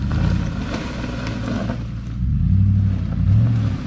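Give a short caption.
2006 Nissan Armada's 5.6-litre V8 engine working under load as the SUV drags a fallen log with a tow strap, revving up in several surges.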